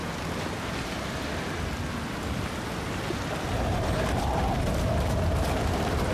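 Street traffic noise: a steady hiss, then a louder low rumble of a passing vehicle from about four seconds in.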